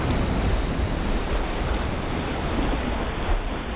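Whitewater of a broken wave rushing and splashing around a foam surfboard as it rides the wave, a steady loud rush of water with heavy wind noise on the microphone.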